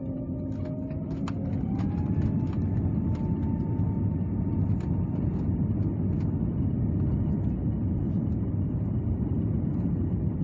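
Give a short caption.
Airliner's jet engines spooling up to take-off power, heard from inside the cabin.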